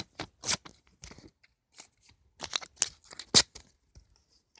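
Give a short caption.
Lined notebook paper being torn by hand in several bursts of quick rips.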